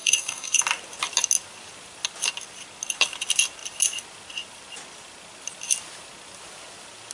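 Small metal and plastic parts of a truck starter solenoid clicking and clinking lightly and irregularly as the terminals and contacts are handled and the cap is fitted on during reassembly. The clicks are thickest in the first few seconds, the sharpest one comes about four seconds in, and a couple more follow near six seconds.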